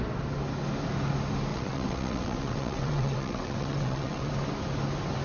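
Fire crew trucks' engines running, a steady low rumble with a low hum that swells and fades every second or so.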